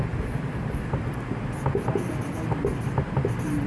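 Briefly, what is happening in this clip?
Whiteboard marker writing on a whiteboard: faint scratchy strokes and light irregular taps of the tip as letters are formed.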